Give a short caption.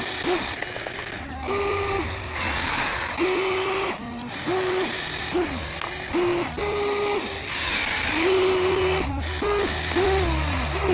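Electric motors of a Huina 1594 RC excavator whining in many short spurts as the boom, arm, bucket and turntable move. Each spurt rises in pitch as it starts and drops as it stops.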